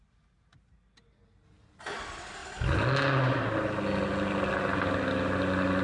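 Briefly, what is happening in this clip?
2015 Jaguar F-Type R Coupe's 5.0-litre supercharged V8 starting, heard from inside the cabin.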